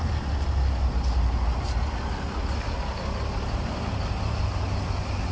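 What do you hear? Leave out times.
Street traffic.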